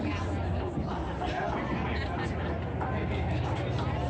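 Indistinct chatter of several voices, with a steady low hum underneath.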